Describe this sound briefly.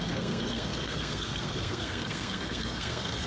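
Water trickling steadily through an ebb-and-flow hydroponic grow bed's troughs.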